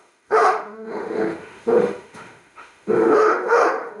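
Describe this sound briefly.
Young Great Dane barking in alarm at a statue it is afraid of.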